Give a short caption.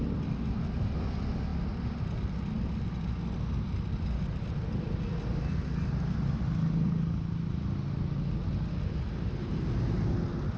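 Motorcycle engine running while riding through city traffic, its note shifting up and down with speed over steady road and wind noise.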